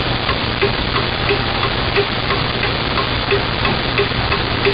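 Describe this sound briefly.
Seth Thomas round 8-day time-and-strike mantel clock movement ticking steadily, its escapement driving a pendulum that is still building up from its minimum starting swing toward its full running arc. The ticks are faint and evenly spaced.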